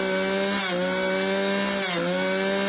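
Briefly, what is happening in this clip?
Yanmar 25 cc two-stroke brush cutter engine idling.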